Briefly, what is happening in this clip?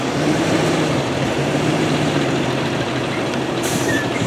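Box truck's engine running at low speed as the truck moves slowly through a gateway.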